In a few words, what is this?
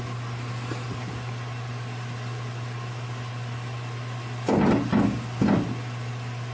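goose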